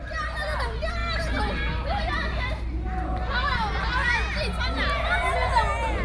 Xīnxīng Park, Taipei City - Glove puppetry
Taipei City, Taiwan, 3 November 2012, 20:27